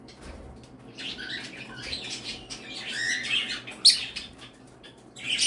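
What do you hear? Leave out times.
A room of pet small parrots, budgies among them, chirping and chattering in quick overlapping bursts with short pauses between.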